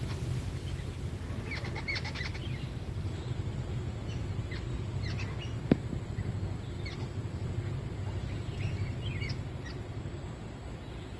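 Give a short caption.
Jungle babblers calling in short, scattered chirps that come in small clusters, over a steady low hum.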